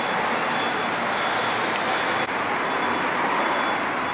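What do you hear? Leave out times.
Steady city street traffic noise, with buses and cars running past.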